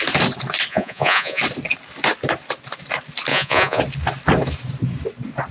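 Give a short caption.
A 2016-17 Fleer Showcase hockey card hobby box being torn open and its foil packs pulled out and ripped: a run of irregular tearing, crinkling and rustling of cardboard and foil wrappers, with short pauses.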